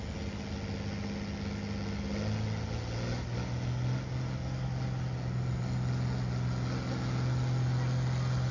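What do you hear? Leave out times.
John Deere diesel tractor under full load pulling a weight-transfer sled, its engine running hard with a thin high whine above it and growing louder as it comes past.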